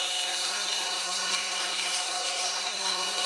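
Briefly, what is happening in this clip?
Router running at full speed under a router table, its old, dull bit cutting a circle into a melamine-faced board that is turned around a pivot pin: a steady high whine mixed with cutting noise.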